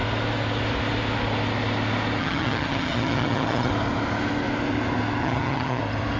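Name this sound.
tractor engine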